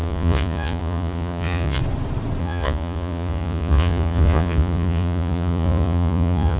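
Low, steady road and engine rumble inside a moving car's cabin, with faint scattered clicks and rattles and one loud thump about four and a half seconds in.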